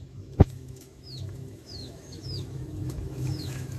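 A bird calling repeatedly with short, high chirps that slide downward, about two a second. One sharp crack sounds just over half a second in.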